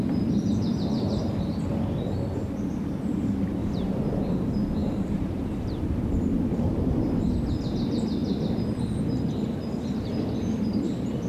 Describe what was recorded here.
morgens im frühjahr 2007, starfighter übungsflug über dem tal, viel wind, im hintergrund arbeitsgeräusche aus wald und ferne kindergruppe, soundmap nrw: social ambiences/ listen to the people - in & outdoor nearfield recordings